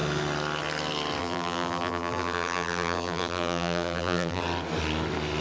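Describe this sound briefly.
Single-cylinder speedway motorcycle engines running hard round a dirt oval, the pitch rising and falling continuously as the bikes are revved.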